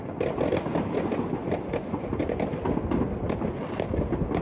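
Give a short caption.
Fireworks going off in a dense, unbroken barrage: many overlapping bangs and crackles.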